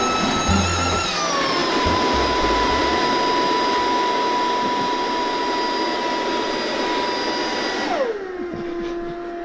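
A small electric blower-type motor runs at high speed with a steady whine. The pitch sags slightly about one and a half seconds in, then holds until the motor winds down and slows about eight seconds in.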